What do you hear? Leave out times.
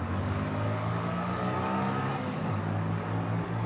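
Road traffic.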